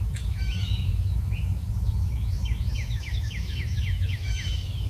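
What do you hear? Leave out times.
Several songbirds singing and calling, with repeated downward-sliding whistled notes and fast trills, over a steady low background rumble.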